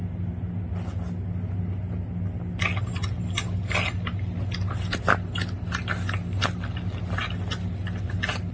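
A dog's chewing and lip-smacking sounds from an eating video, played through a phone's small speaker: a run of short crunchy clicks from about three seconds in until near the end, over a steady low hum.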